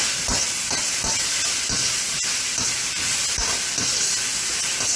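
Egg-coated beef sizzling as it fries in oil in a hot pan, with a utensil clicking against the pan about twice a second as the meat is stirred and tossed to brown. The pan is running low on oil.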